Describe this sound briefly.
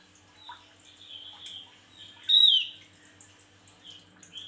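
Male Javan grey-throated white-eye (opior jawa) singing in full voice.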